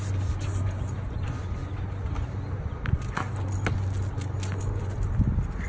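A few sharp knocks of a tennis ball being struck with a racket and bouncing on the concrete driveway, two of them close together a little past the middle, over a steady low hum.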